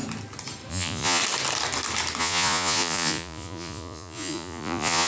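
Hot sauce bottle shaken and tapped over cucumber halves on a plate: runs of quick rattling clicks, densest through the middle, with a shorter run near the end.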